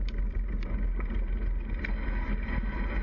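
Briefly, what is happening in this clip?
Steady gurgling noise picked up by a GoPro mounted on a mountain bike's frame while riding in the rain, with a low rumble underneath.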